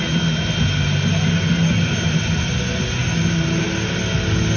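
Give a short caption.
A jet engine running steadily with a constant high whine, likely a jet-powered drag racing car at the starting line, over a broad rush of noise.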